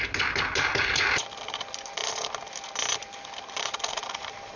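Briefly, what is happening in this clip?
Steel nuts and bolts clinking and clicking against threaded studs and a steel plate as they are fitted by hand.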